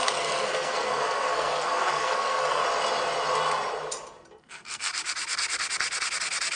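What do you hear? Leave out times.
Scroll saw cutting through solid brass.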